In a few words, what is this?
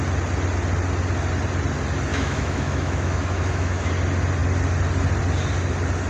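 boat engine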